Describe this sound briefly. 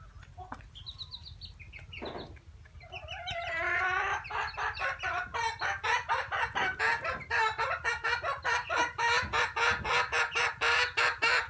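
Domestic hens clucking as they feed on scattered rice. A few short calls come first.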